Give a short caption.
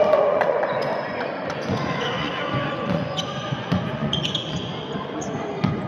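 Basketball game play on a wooden court.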